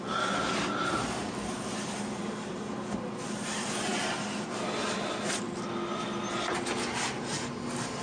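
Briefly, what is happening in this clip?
Small wheeled iMac opening tool, pizza-cutter style, being run along the edge of the glass display to cut through the adhesive: a soft, steady scraping.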